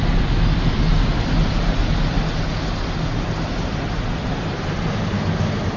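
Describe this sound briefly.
Automatic gantry car wash machine working over the car, heard from inside the cabin.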